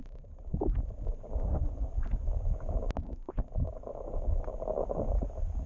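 Muffled underwater rumbling and sloshing of water around a submerged camera, with scattered sharp knocks against the housing.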